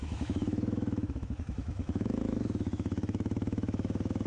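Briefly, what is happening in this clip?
Enduro motorcycle engine running under way, its note shifting and dipping several times with the throttle, with a few sharp knocks from the bike over rough ground.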